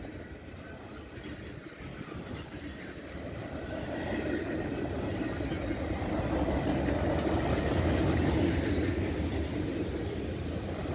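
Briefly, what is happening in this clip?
Freight cars of a long train rolling past at speed: a continuous rumble of steel wheels on the rails with clacking, swelling and easing as the cars go by.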